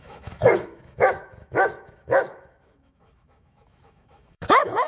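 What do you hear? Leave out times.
Rottweiler growling, snarling and barking aggressively.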